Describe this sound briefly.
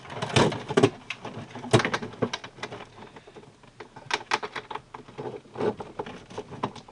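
Hands working wires and a plastic dash trim panel into place.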